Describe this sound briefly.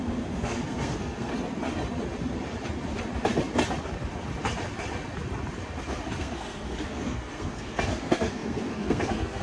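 Passenger express train running on the track: a steady rumble of coaches and wheels.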